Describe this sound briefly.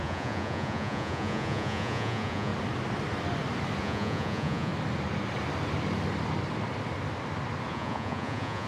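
City street traffic heard while riding a scooter through it: a steady mix of road noise and car and scooter engines.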